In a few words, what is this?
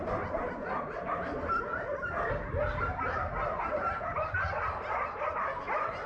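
dogs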